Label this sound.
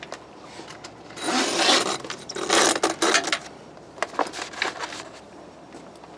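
fabric cover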